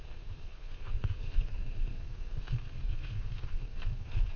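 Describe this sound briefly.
Mountain bike descending a rough dirt trail: irregular knocks and rattles as the bike runs over rocks and roots, over a steady low rumble.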